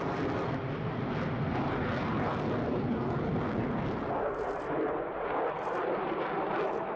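F-16 Fighting Falcon's jet engine making a loud, continuous rough roar as the fighter flies its display overhead. The deep low rumble thins out about halfway through.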